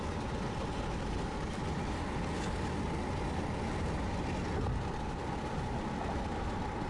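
Steady road and engine noise of a car driving at highway speed, heard from inside the cabin, with a constant mid-pitched tone running through it.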